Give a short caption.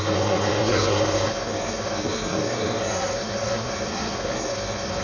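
Vacuum pump running steadily, holding the infusion bag under vacuum.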